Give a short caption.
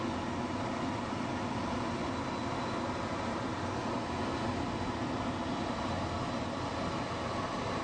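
Steady rush of airflow around a DG-300 glider's canopy, heard from inside the cockpit, with a faint thin high tone held for the first two-thirds.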